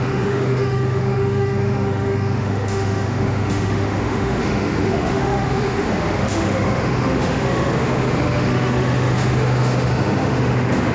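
Diesel engine of a stationary KAI passenger train running at idle: a steady low hum, with a few short light clicks over it.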